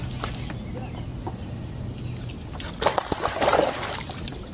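A hooked largemouth bass thrashing and splashing at the water's surface beside the boat, a burst of splashes about three seconds in.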